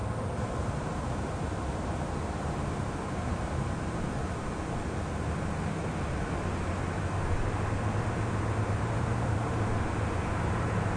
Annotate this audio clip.
Traffic noise outside shopping centre
Traffic noise of vehicles driving by outside shopping centre. Dalton Road, Epping VIC 3076. Australia. Recorded with Zoom H4n Pro. Enjoy.
Melbourne, Australia.
street, traffic, noise, driving, cars, field-recording, road, town, city